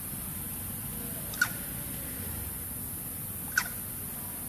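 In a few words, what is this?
chirps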